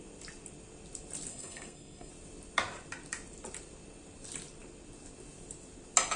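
A ladle scooping sambar from a pot and pouring it into a serving bowl: faint liquid splashes and a few soft knocks of the ladle, one about three seconds in and a louder one near the end.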